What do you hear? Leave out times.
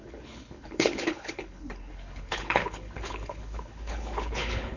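Block-laying work: scattered metal clinks, scrapes and knocks of a steel trowel and metal bucket as mortar is scooped and concrete blocks are set in place.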